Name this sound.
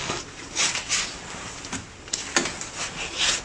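bicycle cable handling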